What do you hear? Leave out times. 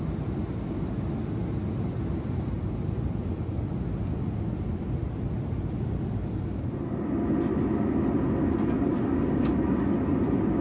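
Steady cabin noise of a Boeing 777-300 in cruise: a low rumble of engine and airflow.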